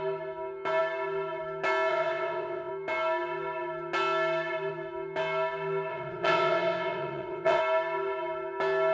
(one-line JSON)
{"title": "Rue de l'Église, Rumegies, France - Rumegies (Nord) - église", "date": "2021-04-29 10:00:00", "description": "Rumegies (Nord)\néglise - la volée automatisée", "latitude": "50.49", "longitude": "3.35", "altitude": "29", "timezone": "Europe/Paris"}